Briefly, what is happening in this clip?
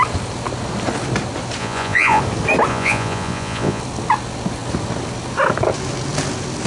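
Puppies squeaking and whimpering while they play.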